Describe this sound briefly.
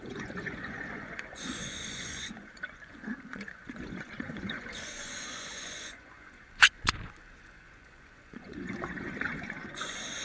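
Scuba regulator breathing underwater.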